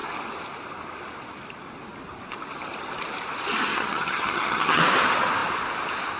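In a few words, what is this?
ocean waves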